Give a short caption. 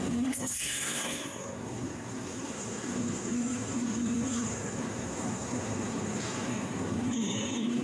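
Automatic TIG welding machine and its equipment running.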